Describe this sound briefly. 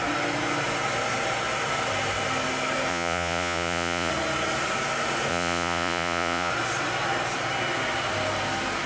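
Handheld hair dryer blowing steadily during a blow-dry, a constant rushing of air and motor.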